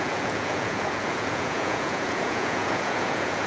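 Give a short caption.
Heavy rain pouring steadily on trees and corrugated tin roofs.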